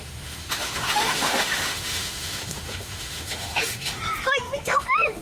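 Ice and water tipped from a plastic bag into a plastic tub, a rattling, splashing rush lasting about a second. A few short, high-pitched vocal cries follow in the second half, the loudest about four and a half seconds in.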